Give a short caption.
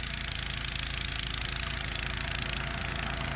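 Honda HS828 tracked snowblower's single-cylinder engine running under load as the auger and impeller chew through deep snow and throw it out the chute.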